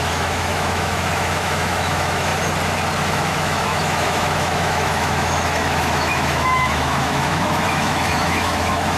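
Heavy diesel engine of earthmoving machinery running steadily under load, a constant low drone with broad mechanical noise over it.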